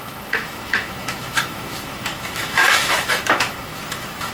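Light clicks and taps of RC helicopter frame parts being handled in their packing box, scattered through, with a short burst of knocking and rustling a little past halfway.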